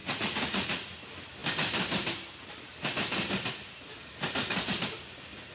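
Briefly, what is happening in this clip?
Freight train of coal hopper cars rolling past.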